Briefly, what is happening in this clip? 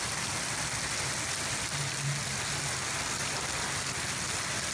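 Heavy rain pouring onto a wet street and pavement.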